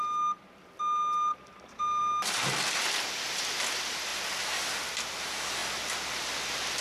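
Dump truck's reversing alarm beeping three times, about once a second, over the truck's running engine. About two seconds in, a load of crusher-run road-base gravel starts pouring off the tipped dump bed in a steady rushing, rattling flow.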